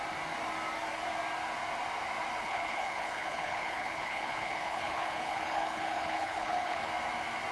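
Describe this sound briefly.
Handheld hair dryer running steadily, blowing on hair.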